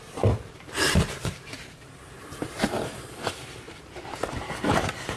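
A cardboard LP record jacket being handled and turned over by hand close to the microphone: several knocks, the two loudest about half a second and half a second in, with softer rustling between them.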